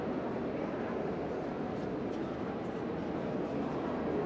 Voices, reverberation in Dome. Sony MS microphone, DAT recorder
Deutschland, European Union, 13 September, 10:13